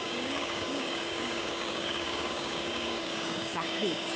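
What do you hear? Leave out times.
Electric hand mixer beating cake batter in a glass bowl, mixing in the flour.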